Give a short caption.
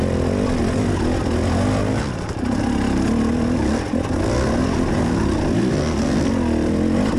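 KTM 300 XC two-stroke single-cylinder engine revving up and down under constantly changing throttle as the dirt bike is ridden off-road.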